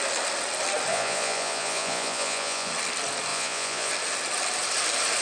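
A track bike's tyres spinning on a set of training rollers: a steady whir from the rollers and the tyres.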